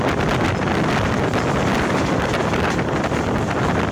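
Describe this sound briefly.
Heavy wind buffeting a microphone held out of the window of a moving Pakistan Railways railcar, over the steady running noise of the train.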